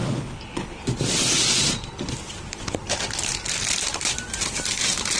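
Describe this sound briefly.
Plastic packaging and cardboard rustling and crinkling as packing material is handled.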